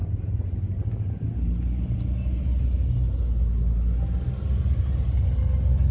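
Subaru WRX's exhaust rumbling as the car rolls slowly past, getting louder as it comes close, with a short rev rising in pitch near the end.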